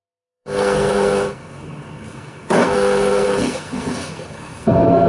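A buzzing tone in repeated bursts about a second long, roughly two seconds apart. Near the middle a laptop lid is snapped shut with one sharp click, and near the end there is a short scraping noise as the desk chair is pushed back.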